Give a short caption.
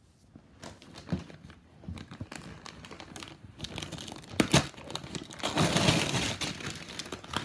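Shiny gold gift-wrapping paper crinkling and tearing as a present is unwrapped by hand.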